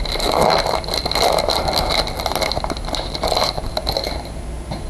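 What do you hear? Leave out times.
A foil booster-pack wrapper being torn open and crinkled by hand.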